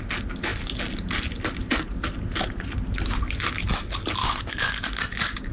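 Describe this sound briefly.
Close-miked crunching and chewing of crisp fried panipuri shells, with sharp crackles as the hollow shells are cracked open by fingers. It is a dense, irregular run of crunches and clicks.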